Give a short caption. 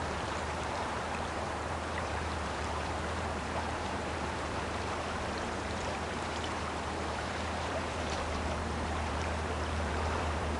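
Gearless lake freighter Tim S. Dool passing on the river: a steady low engine drone under a constant rushing, stream-like hiss of water.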